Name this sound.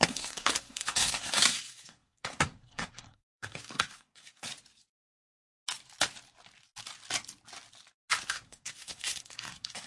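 card pack wrapper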